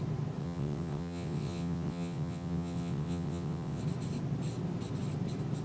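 Stylus tapping and scratching on a tablet screen as an equation is handwritten: a string of short, irregular ticks, one just after the start and then many from about a second in, over a steady low hum.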